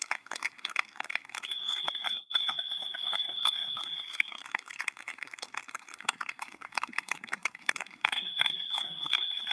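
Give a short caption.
A group of people applauding, dense clapping throughout.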